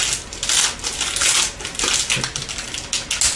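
Foil trading-card pack wrapper crinkling as it is handled and torn open, in quick, irregular rustles.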